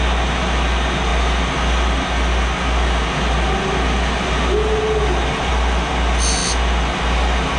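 ANCA CNC tool grinding machine running its cycle on a spiral-fluted cutter, a deep hum that swells and dips about twice a second under a steady mechanical hiss.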